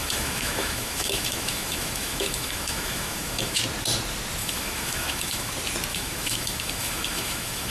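Scattered small metal clicks as an Allen key works the screws of a rifle scope's rings, the sharpest about three and a half seconds in.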